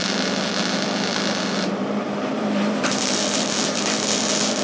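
MIG welder arcing on thin sheet steel, crackling and hissing in two stitch-weld runs with a pause of about a second between them, over a steady low hum. The welds are laid in short, slow stitches so as not to blow holes in the thin metal.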